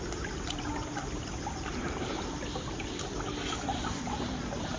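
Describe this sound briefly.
Stream water trickling steadily, with scattered short clicks and smacks of someone eating with their hands.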